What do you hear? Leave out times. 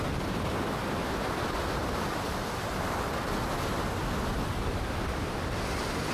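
Storm surf.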